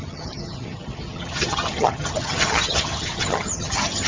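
Trickling, splashing water, with a steady wash and many small splashes from about one and a half seconds in.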